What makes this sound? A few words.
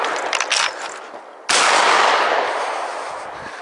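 shotgun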